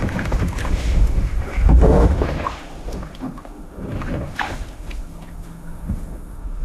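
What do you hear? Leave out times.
Kayak paddling on calm water: water splashing and lapping at the hull.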